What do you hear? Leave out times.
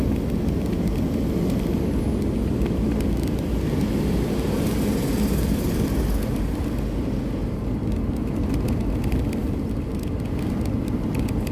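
Car driving: a steady rumble of engine and road noise.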